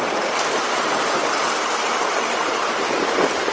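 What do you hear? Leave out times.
Wind rushing over the microphone of a bicycle-mounted camera while riding, a steady noisy rush.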